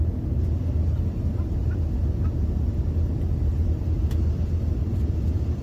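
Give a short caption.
Steady low rumble of engine and airflow noise inside the cabin of an Embraer 145 regional jet during its descent.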